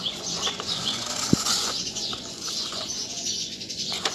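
Small birds chirping in short, quick high notes, mixed with light clicks and scrapes from a plastic toy excavator being pushed through dirt.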